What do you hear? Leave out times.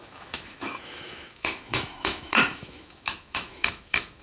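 Blacksmith's hammer striking a hot bar on the anvil face, shaping a spiral scroll.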